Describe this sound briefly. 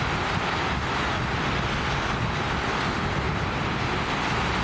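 Road traffic: a steady rumble of car and bus engines and tyres on a busy road.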